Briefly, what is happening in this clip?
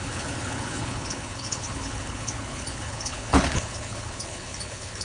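Pickup truck engine running steadily as it drives along, slowly fading.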